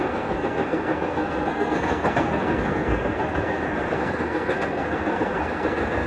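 Vintage New York City subway train running at speed, a steady rumble with wheels clattering over the rail joints.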